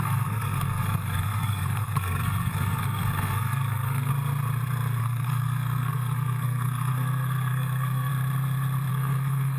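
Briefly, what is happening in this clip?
Yamaha Raptor quad bike's single-cylinder four-stroke engine under way.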